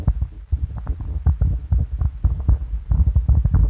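Low rumble and irregular dull knocks on a handheld phone's microphone, several a second, as it is carried along.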